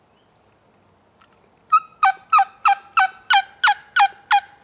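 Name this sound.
turkey call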